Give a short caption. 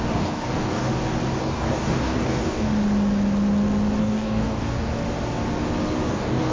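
Volvo B9TL bus's cooling fan and engine running loudly, heard from inside the bus, with a steady droning tone over road noise. The tone steps up and down in pitch a few times.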